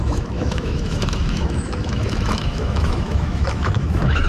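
Steady low rumble of wind and water around an open bass boat, with scattered small knocks.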